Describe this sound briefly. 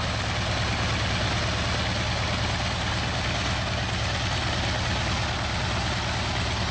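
North American T-28C Trojan's Wright R-1820 nine-cylinder radial engine idling steadily on the ground, its propeller turning slowly.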